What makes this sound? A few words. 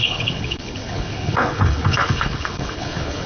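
table tennis ball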